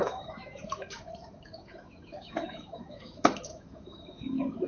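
Water splashing and dripping as a hooked patin (striped catfish) is worked into a landing net at the pond's edge, with a sharp click about three and a half seconds in.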